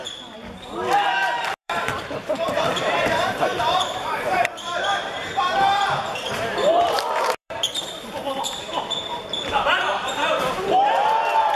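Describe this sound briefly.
Basketball game sounds: players and people courtside shouting and calling out over one another while a basketball bounces on the hardwood floor.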